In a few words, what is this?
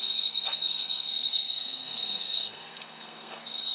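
electric drill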